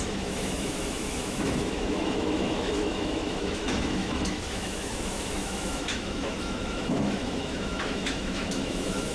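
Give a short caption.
Diesel train running along the line, heard from the driver's cab: a steady engine drone with occasional sharp knocks from the wheels and track.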